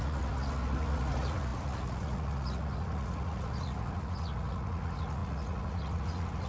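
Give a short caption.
Narrowboat's diesel engine running steadily while cruising.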